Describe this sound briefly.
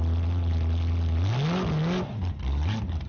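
Off-road racing buggy engine revving up and down in quick blips.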